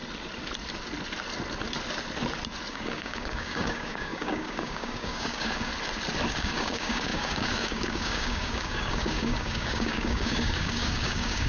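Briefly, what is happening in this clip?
Wind buffeting the camera microphone on a moving bicycle, with rattles and clicks from the bike and road surface.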